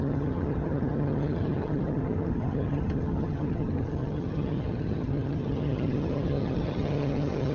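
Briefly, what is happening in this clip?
Car's engine and tyre noise heard from inside the cabin while driving.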